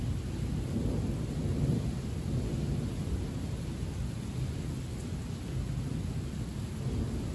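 Thunder rumbling low and long, swelling about one and a half seconds in and again near the end, over the steady hiss of heavy rain.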